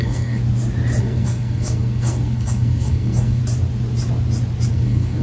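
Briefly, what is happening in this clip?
Flat paintbrush brushing across stretched canvas.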